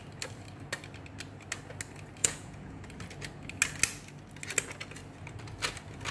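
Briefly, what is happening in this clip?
Irregular clicks, taps and knocks of plastic and metal parts being handled as an Epson EB-W01 projector is taken apart by hand at its metal-shielded power-supply unit.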